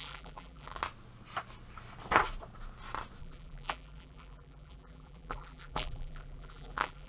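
Paper pages of a paperback coloring book rustling and brushing under hands as a page is handled and turned, in short separate rustles and light taps. The loudest rustle comes about two seconds in, and another cluster comes around five and a half seconds in.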